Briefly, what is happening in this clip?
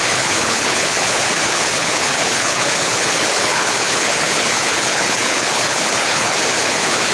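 Rain falling steadily and heavily, a constant even hiss.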